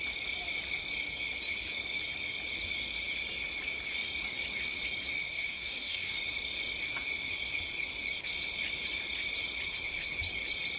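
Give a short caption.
Night-time chorus of crickets and other insects: a steady high trill.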